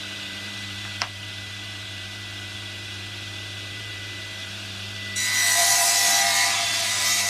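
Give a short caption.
Table saw running with a steady hum and a thin whine.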